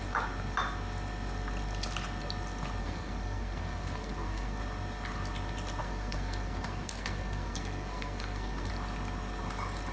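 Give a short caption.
Two small dogs, one a shih tzu, eating meatballs from plates.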